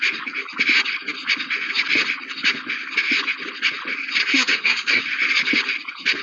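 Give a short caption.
Footsteps crunching on gravel: a continuous, irregular crackling scrape.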